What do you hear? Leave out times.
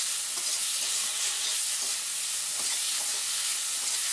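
Potato pieces and spice paste frying in oil in a metal kadai, sizzling steadily as a metal spatula stirs and scrapes them around the pan.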